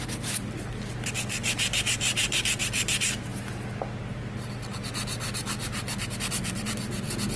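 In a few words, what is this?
nail file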